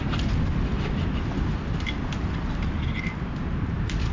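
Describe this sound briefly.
Wind buffeting the microphone, with scattered sharp snaps and cracks of dry twigs and dead branches being broken for firewood.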